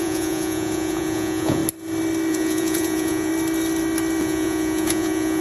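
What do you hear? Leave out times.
Hydraulic fan-blade riveting machine running with a steady hum from its power unit.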